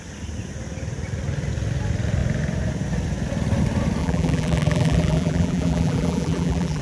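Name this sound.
go-kart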